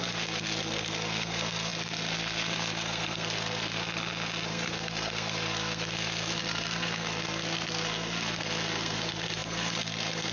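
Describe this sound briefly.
Arc welding on an irrigation pivot's steel pipe: the arc's continuous crackle and sputter over a steady low hum, with a few short runs of sharp ticks.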